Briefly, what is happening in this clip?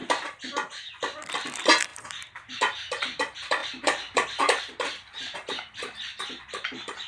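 Himalayan monals pecking grain from a metal bowl.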